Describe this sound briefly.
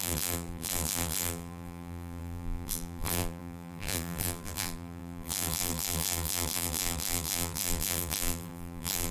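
Royal Award Series 1200 electric typewriter (model SP-8500) being typed on.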